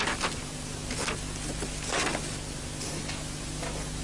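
A handful of short, soft knocks and rustles over a low steady hum in a quiet room, the loudest right at the start and again near the end.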